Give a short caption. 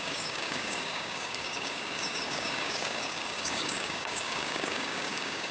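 Small songbirds calling, many short, high chirps scattered throughout, over faint outdoor hiss.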